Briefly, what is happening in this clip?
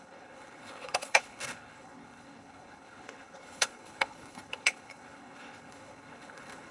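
Sharp plastic clicks of the hinged covers over the rear-console USB ports and power socket in a 2022 Genesis GV80 being flipped open and snapped shut.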